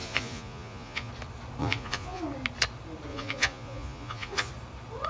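Sharp plastic clicks, about ten of them at irregular intervals, from an analog thumb joystick module being pushed and pressed to pick letters on a homemade text entry device.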